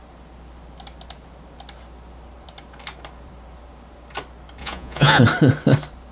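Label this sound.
computer keyboard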